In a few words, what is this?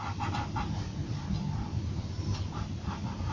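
pencil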